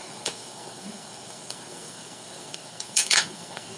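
Scissors cutting a piece of sticky tape: a small click near the start, then two sharp snips in quick succession about two and a half seconds in.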